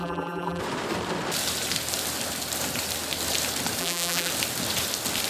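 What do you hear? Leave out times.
Heavy rain pattering and drumming on a car's roof and windshield, heard from inside the cabin as a dense, steady hiss full of fine ticks.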